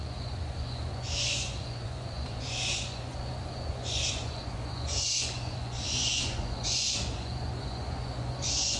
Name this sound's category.
Soundscapes > Nature